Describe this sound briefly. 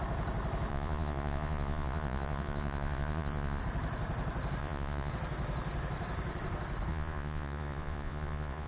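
1969 Martin Markham Colt tractor's 1.0-litre petrol engine running steadily at idle, heard close up.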